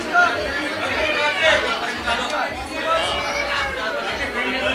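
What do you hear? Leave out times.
Overlapping chatter of many voices talking at once, with no distinct sound other than speech.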